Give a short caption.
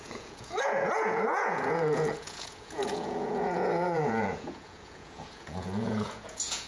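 Airedale Terrier puppies vocalising at play.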